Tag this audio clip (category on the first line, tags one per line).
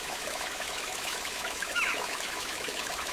Soundscapes > Nature
birds
field-recording
forest
nature
waterfall
woodland
woods